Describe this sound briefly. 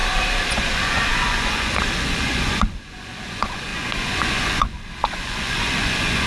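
Lazy-river water sloshing and splashing around someone wading, with sharp drips and plops throughout.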